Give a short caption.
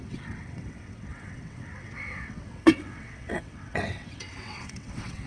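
A paratha cooking on a large iron tawa.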